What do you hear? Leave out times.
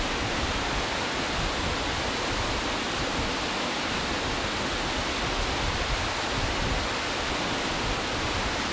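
Waterfall pouring, a loud, steady, even rush of falling water.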